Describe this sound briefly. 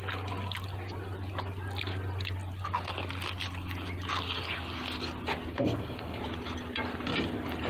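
Close-up eating sounds: a person biting and chewing pork adobo.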